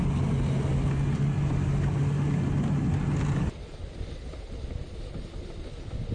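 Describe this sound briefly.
Dog sled travelling over a packed snow trail: a noisy rumble and hiss of the runners.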